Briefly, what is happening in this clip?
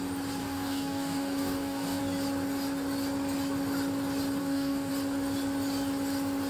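Coffee roaster running with its exhaust fan drawing off the roasting air: a steady hum with one constant tone over an even rush of moving air.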